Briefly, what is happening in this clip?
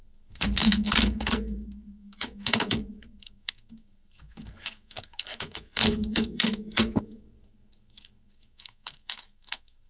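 Rivets holding a MacBook Pro A2442 keyboard into its top case snapping as the keyboard is pried and peeled away.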